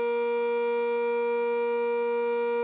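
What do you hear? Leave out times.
Sentry 10V outdoor warning siren sounding a steady alert signal.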